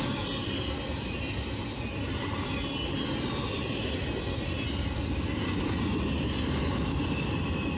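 Double-stack intermodal container well cars rolling past: a steady rumble of wheels on the rails with thin, high-pitched wheel squeal over it, loudest about five and a half seconds in and getting quieter near the end.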